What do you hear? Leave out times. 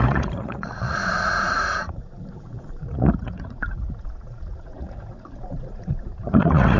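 A scuba diver breathing through a regulator underwater, three breaths.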